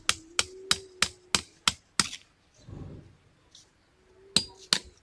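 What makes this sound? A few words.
hammer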